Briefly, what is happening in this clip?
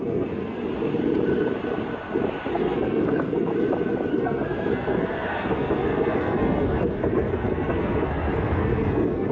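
Boeing 767 twin-engine jet airliner on the runway.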